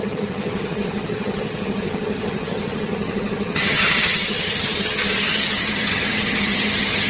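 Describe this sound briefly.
CNC plasma cutting torch cutting steel plate with a loud, steady hiss.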